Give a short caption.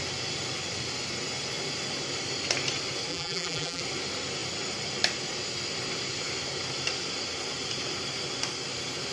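Steady hiss of a pot of tom yum soup heating on a gas burner, with a few light clinks of a ladle against the aluminium pot.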